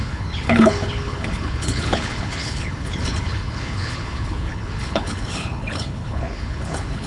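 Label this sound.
metal tin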